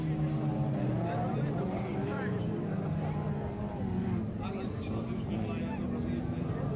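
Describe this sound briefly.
Engines of old saloon race cars on a dirt track, running hard, their pitch rising and falling again and again as they accelerate and lift off around the circuit.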